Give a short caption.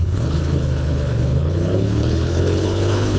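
2006 Ducati Monster 620's air-cooled L-twin engine running under way.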